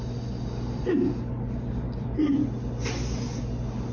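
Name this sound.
human voice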